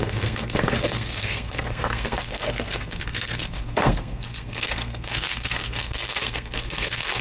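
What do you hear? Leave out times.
Foil trading-card pack wrapper crinkling and being torn open.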